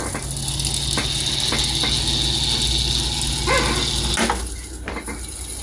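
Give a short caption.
Dokorder 1120 three-motor reel-to-reel tape deck working through its transport controls: four sharp clunks of the transport buttons switching modes, with the motors whirring and the tape rushing steadily as the reels wind between the clunks.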